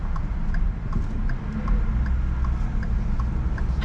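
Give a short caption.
Inside the cab of a Ford F-150 pickup: a steady low engine and road rumble.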